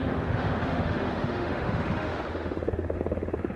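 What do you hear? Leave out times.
Military helicopter flying overhead.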